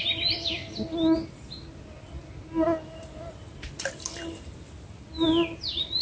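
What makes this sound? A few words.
songbird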